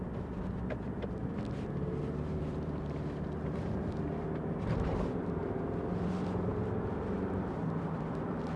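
Engine and road noise of a Mitsubishi Shogun with the 3.2-litre four-cylinder turbodiesel, heard from inside the cabin while driving: a steady low drone whose pitch shifts slightly, with a brief bump about five seconds in.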